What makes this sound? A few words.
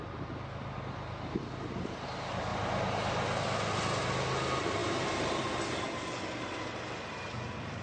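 freight train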